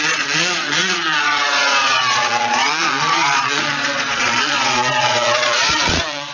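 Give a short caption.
Several small dirt bike engines revving up and easing off, their pitches rising and falling and overlapping one another.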